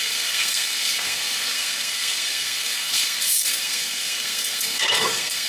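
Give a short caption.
Food frying in a pan on the hob, a steady sizzle.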